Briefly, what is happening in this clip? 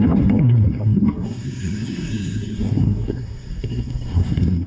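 Scuba diver breathing through an Apeks regulator, heard underwater.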